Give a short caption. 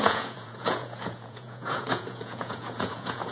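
A taped cardboard shipping box being opened by hand: irregular crackling and scraping of cardboard and packing tape.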